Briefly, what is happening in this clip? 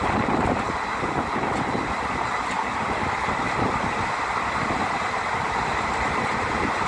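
Steady running noise of a passenger train in motion: an even rumble and rush that holds level throughout.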